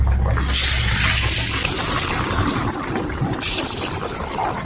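Beetroot vada patty slid into hot oil in a kadai, setting the oil bubbling and sizzling about a second in, with a second, louder burst of sizzling about three and a half seconds in.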